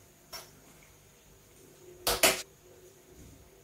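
Small plastic parts of an electric scooter's thumb throttle being handled and taken apart. There is a faint click about half a second in, then two sharp clicks in quick succession a little after two seconds in, with near silence otherwise.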